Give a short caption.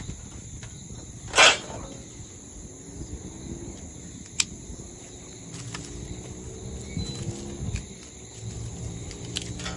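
Dry branches being snapped and handled by hand: rustling twigs with a few sharp cracks.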